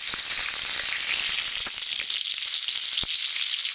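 Sliced onions sizzling and frying in hot oil with mustard seeds in a kadhai, a steady high hiss, with a few sharp clicks of the metal spatula stirring against the pan.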